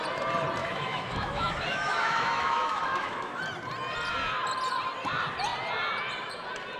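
Basketball dribbled on a hardwood gym court, with sneakers squeaking as the players move and voices from players and crowd in the hall.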